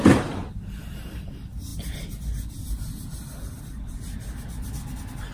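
A makeup wipe rubbing faintly across skin as makeup swatches are wiped off the hand and wrist. A single sharp click comes about a third of half a second in.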